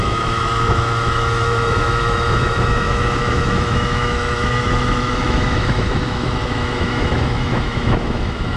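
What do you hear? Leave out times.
Beta RR50 Track's 50cc two-stroke engine running under way, its rev limiter derestricted by a cut wire, with wind rushing over the microphone.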